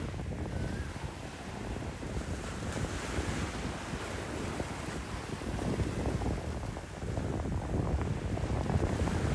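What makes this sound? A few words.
ocean waves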